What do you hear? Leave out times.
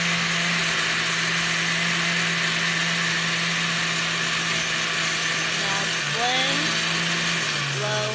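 Oster 10-speed countertop blender motor running on high while puréeing a green smoothie, a steady hum.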